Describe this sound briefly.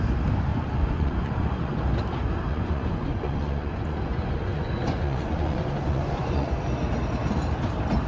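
PATH PA5 subway train rolling slowly through the switches, a steady low rumble of wheels on the rails.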